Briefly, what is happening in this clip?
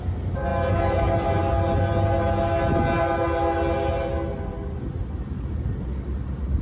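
Air horn of the lead diesel locomotive on an approaching CSX intermodal freight train.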